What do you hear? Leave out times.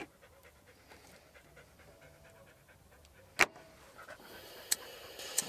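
A knife tapping on a wooden cutting board in scattered knocks.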